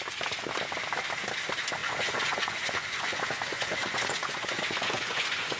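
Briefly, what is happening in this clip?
Hail and rain pelting down steadily: a dense, continuous clatter of many small hailstones striking.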